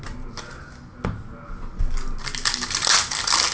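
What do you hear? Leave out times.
Trading-card pack wrappers from a 2019 Bowman Baseball hobby box crinkling and being torn open, with cards handled and flicked through in light clicks and taps.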